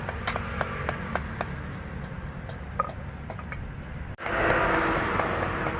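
Light, irregular metal taps of hammer work on a steel cleaver blade at an anvil block, two or three a second, over a steady low background rumble. About four seconds in, a cut brings in a louder rushing hiss.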